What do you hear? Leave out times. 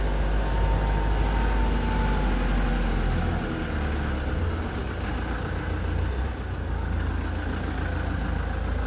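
Street traffic: a steady low engine rumble, with vehicles passing by.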